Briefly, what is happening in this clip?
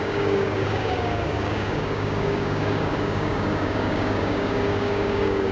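Heavy diesel machinery running: a Komatsu hydraulic excavator and a compact track loader. The engine note dips and recovers several times as the hydraulics take load, with the excavator working to lift the loader out of a wet ditch where it is stuck.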